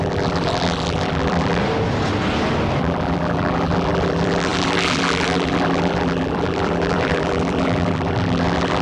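Several V8-powered dirt-track Sportsman stock cars (350 Chevys and a big-block Mopar) running hard around the oval in a continuous engine drone, swelling loudest as the pack passes nearest about four and a half seconds in.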